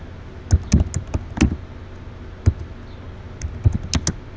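Computer keyboard typing: about ten separate keystrokes in irregular groups, a quick run of five, a single key, then a final run of four.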